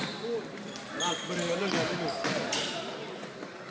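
A futsal ball being kicked and bouncing on a wooden sports-hall floor: a few sharp knocks from about a second in, among players' shouting voices.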